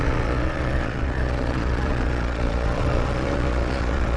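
Kawasaki KLR 650's single-cylinder engine running at a steady speed as the motorcycle rides along a dry dirt track.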